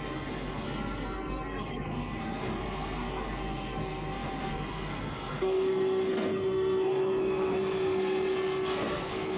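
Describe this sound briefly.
Heidelberg Speedmaster SM 72 V four-colour offset press running.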